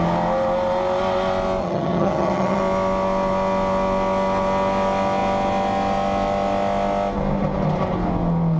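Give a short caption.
Subaru STI race car's turbocharged flat-four engine under hard load on track, heard from inside the stripped cabin.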